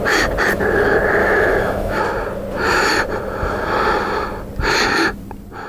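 A girl breathing in and out audibly several times, with a stronger breath about four and a half seconds in. A high ringing tone starts just before the end.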